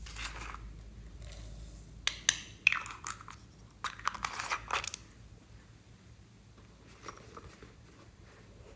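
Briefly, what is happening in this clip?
Close-miked handling sounds of a squishy toy ball and a red silicone pouch being opened: crackling, scraping and rustling in bursts.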